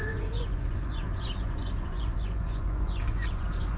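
A small bird chirping over and over, short downward-sweeping chirps about three a second, over a steady low hum.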